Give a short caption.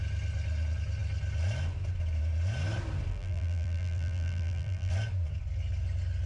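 1966 Plymouth Barracuda Formula S's 273 Commando four-barrel V8 idling through its single exhaust with a small resonator.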